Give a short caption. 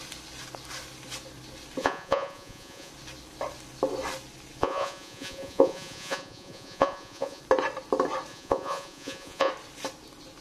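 Wooden spatula stirring and scraping scrambled egg and sausage slices around a nonstick wok, a quick run of taps and scrapes over a low sizzle.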